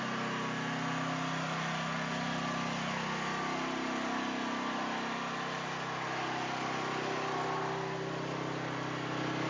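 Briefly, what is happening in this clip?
Petrol engine of a Hot Boss 4000 PSI hot water pressure washer running.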